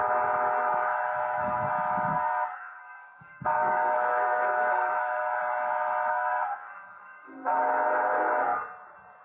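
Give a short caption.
Locomotive air horn sounding the grade-crossing warning: two long blasts, a short one.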